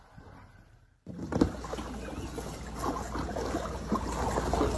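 After about a second of silence, water splashing and sloshing in a plastic tub as a dog climbs and paws around in it, growing slowly louder.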